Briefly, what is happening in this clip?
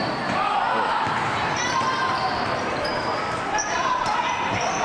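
A basketball being dribbled on a hardwood gym floor, with sneakers squeaking, under steady crowd chatter in a large gymnasium.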